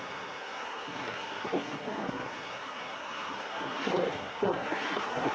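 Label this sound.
jet engine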